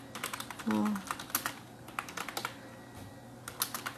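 Typing on a computer keyboard: a run of quick, irregular key clicks that pauses for about a second near the end, then picks up again.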